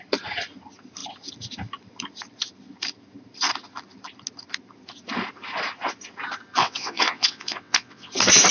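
Thin plastic card sleeve and trading cards being handled: light crinkles and clicks, with a louder burst of plastic crinkling near the end.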